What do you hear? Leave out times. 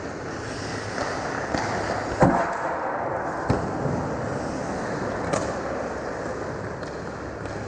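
Recreational ice hockey play.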